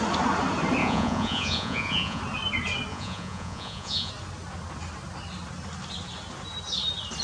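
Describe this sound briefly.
Backyard songbirds chirping and calling in short, scattered notes, some quick descending note runs and sharp single calls, over a steady low background hum.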